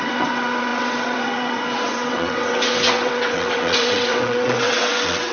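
Jigsaw factory machinery running: a steady electric hum with bursts of rattling in the second half.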